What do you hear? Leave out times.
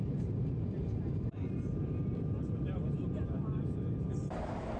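Airliner cabin noise in flight: a loud, steady low rumble of jet engines and airflow heard from inside the cabin.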